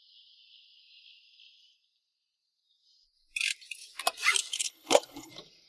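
A faint high hiss, then, a little under three and a half seconds in, a quick run of sharp clicks and metallic rattling lasting about two seconds, loudest near the end.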